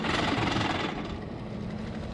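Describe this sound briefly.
Wild mouse roller coaster car climbing its lift hill with a steady mechanical rattle and a run of clicks as it nears the top.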